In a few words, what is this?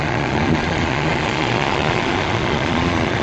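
truck engine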